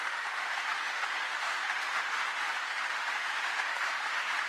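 Sustained applause from a large audience in a chapel, many hands clapping in an even, dense wash.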